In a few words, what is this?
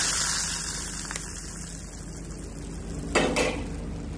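sizzling ghee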